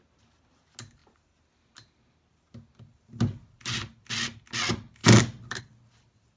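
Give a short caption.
Metal parts clicking and knocking as they are handled.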